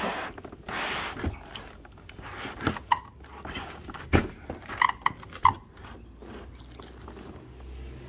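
Cardboard box and molded cardboard packaging being handled while parts of a cordless mower are unpacked: two rustling scrapes, a few sharp knocks, and short squeaks of cardboard rubbing on cardboard around the middle.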